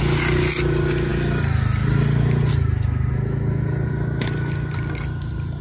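Scraping and tearing of tuna skin and flesh as the fish is worked apart by hand and knife, loudest about half a second in, with a few sharp clicks later on. A steady low hum runs underneath.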